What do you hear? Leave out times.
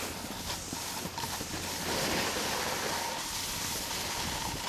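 Wind buffeting the camera microphone in gusts.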